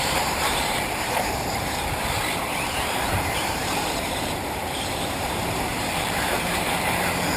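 Electric 1/8-scale RC buggies running on an off-road track, heard as a steady rushing noise with a few light knocks. A low steady hum comes in about two-thirds of the way through.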